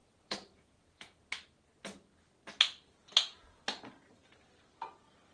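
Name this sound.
water and snaps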